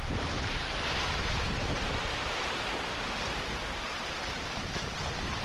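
Small waves washing up and breaking over sand at the water's edge, with wind rumbling on the microphone.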